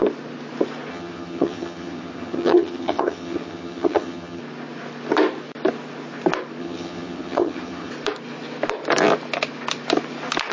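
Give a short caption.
Heavy work boots stepping on and crushing a clear plastic bottle: crackling, crinkling and squeaking plastic.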